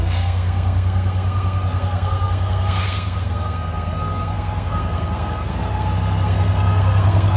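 Class 67 diesel locomotive's EMD two-stroke V12 engine idling with a steady low rumble, with two short bursts of hissing air about half a second and two and a half seconds in.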